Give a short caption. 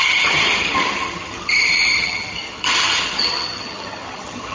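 Badminton rackets striking a shuttlecock in a doubles rally.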